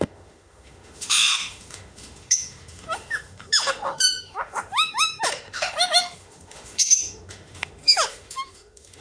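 Caged Alexandrine and ringneck parakeets calling. A harsh screech comes about a second in, followed by quick strings of short calls that each drop in pitch.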